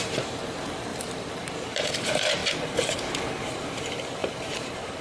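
Scattered sharp clicks and light scratching rustles of a small rodent moving over seeds in a hand-held plastic bucket, with a quick cluster of clicks and rustling about two seconds in.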